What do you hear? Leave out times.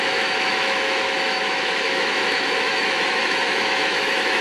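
Circular saw running continuously as it is pushed along a rail guide, cutting a shallow groove into a wooden tabletop blank. The blade is lowered only a fraction of an inch per pass.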